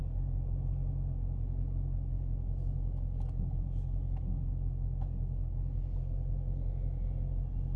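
2015 Dodge Challenger Scat Pack's 6.4-litre HEMI V8 idling steadily in park, heard from inside the cabin as a low, even rumble. A few faint clicks come in the middle.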